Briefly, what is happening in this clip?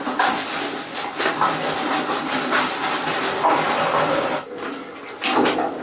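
Plastic bags rustling and crinkling as they are handled and knotted shut, with scattered light clicks. After a short break come a few sharp knocks.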